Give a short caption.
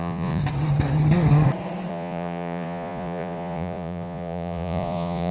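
Two rally cars come up and race past one after the other on a gravel stage, each engine climbing in pitch through the gears to a loud peak as it passes.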